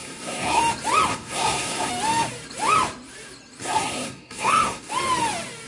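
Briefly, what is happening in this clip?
Brushless motor driven by a BLHeli_32 ESC, punched up and down in repeated throttle sweeps.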